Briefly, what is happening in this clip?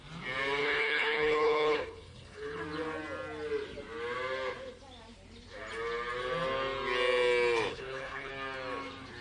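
Holstein dairy cows mooing over and over: a series of long, pitched moos from several animals, one after another, some rising and falling in pitch.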